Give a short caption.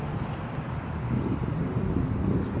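Road traffic.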